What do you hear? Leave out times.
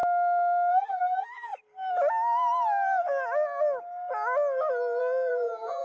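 A pack of wolves howling in chorus: several long howls overlap at different pitches, some held steady and others wavering, bending and breaking off, with brief gaps as voices drop out and come back in.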